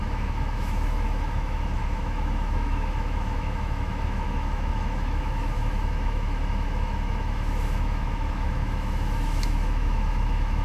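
Steady low rumble of the BMW E46's engine idling, heard inside the cabin, with a constant hum above it. A few faint clicks come through, one near the start and two in the last few seconds.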